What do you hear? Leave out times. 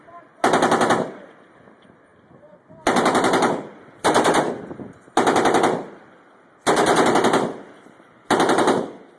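Shipboard machine gun firing in short bursts of rapid shots, about a dozen in all.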